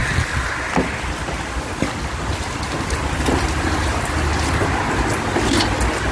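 Water jetting from a self-service car wash pressure lance against a car body: a steady hiss over a low rumble, with a few sharp clicks.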